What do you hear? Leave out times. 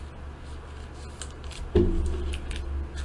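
Trading cards being slid into plastic penny sleeves by hand: soft, scattered plastic scrapes and rustles over a steady low hum.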